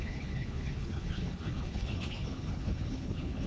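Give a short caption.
Outdoor garden ambience: a steady low rumble.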